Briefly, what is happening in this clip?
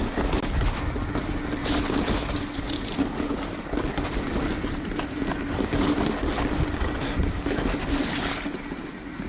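Mountain bike rolling fast down a rough dirt singletrack: tyres crunching over dirt and rock with frequent knocks and rattles from the bike, over a steady hum and rushing wind noise.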